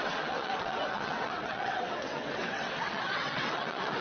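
Sitcom studio audience laughing, a sustained crowd laugh that holds steady.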